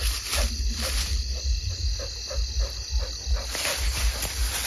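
An animal making short, evenly repeated sounds, about three a second, over a steady low rumble.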